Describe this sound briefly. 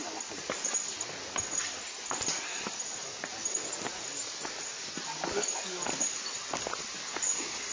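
Indistinct chatter of a group of walkers, with scattered footsteps and short clicks on the path.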